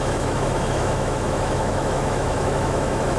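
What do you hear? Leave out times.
Cessna 175 Skylark's engine and propeller droning steadily, heard inside the cockpit on a night landing approach.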